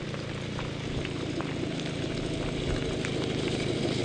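Steady rain pattering, with single drops ticking close by. A low rumble grows a little louder toward the end.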